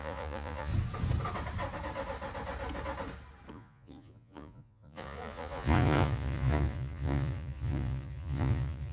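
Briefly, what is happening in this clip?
Old Chrysler Valiant being cold-started: the starter cranks the engine in several bursts with short pauses between them.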